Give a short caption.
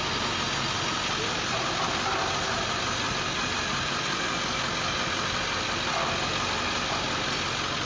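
Ford F-550 truck running steadily under load while its homemade roll-off hoist drags a dumpster up onto the bed.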